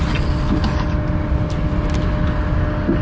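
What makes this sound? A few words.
trolling motor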